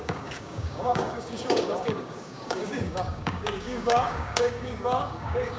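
A basketball bouncing on hard ground, a series of separate sharp thuds, with indistinct voices over it.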